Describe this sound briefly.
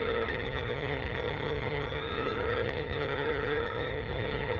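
Dacia Duster No Limit race car's engine heard from inside the cockpit while racing uphill, running hard with its pitch rising and falling as the driver works the throttle, over a steady deep rumble.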